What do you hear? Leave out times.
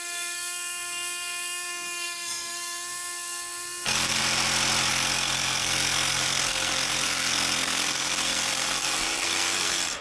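Makita 18 V LXT cordless jigsaw cutting a curve through 18 mm MDF sheet, its motor running in loud, rougher stretches and steadier whining ones.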